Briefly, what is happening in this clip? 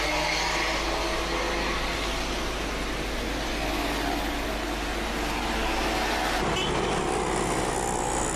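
Close street traffic: the engines of cars and pickup trucks passing and pulling away, their pitch rising and falling as they speed up and slow down, over a steady low rumble of the road.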